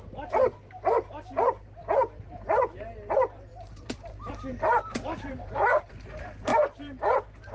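A female Doberman protection dog barking in a steady series, about two barks a second, with a pause of about a second a little past the middle.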